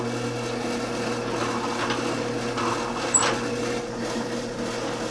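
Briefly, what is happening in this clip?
Drill press running steadily, its motor humming while a twist bit bores through a wooden (MDF) band saw wheel.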